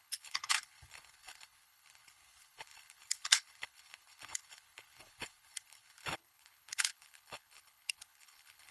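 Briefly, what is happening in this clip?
Hobby nippers snipping plastic model-kit parts off the runner.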